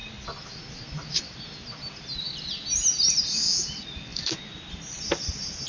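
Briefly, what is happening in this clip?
Small paper-doll sticker parts being peeled off a backing sheet with metal tweezers.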